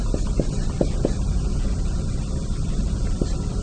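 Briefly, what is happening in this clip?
Marker writing on a whiteboard.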